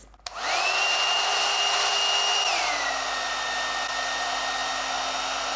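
A Wish knockoff of the Revlon One Step brush hair dryer is switched on. Its motor whine rises and holds steady, then a little before halfway drops to a lower, quieter pitch as it goes to the middle setting, which sounds less powerful than low. It cuts off just before the end.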